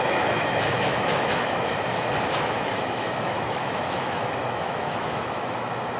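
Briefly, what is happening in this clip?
A freight train of oil tank wagons rolling past, its wheels clicking over rail joints over a steady rumble.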